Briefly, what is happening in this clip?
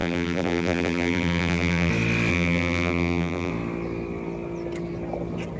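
PZL W-3 Sokol helicopter flying past, its rotor and twin turboshaft engines a steady drone with a high turbine whine.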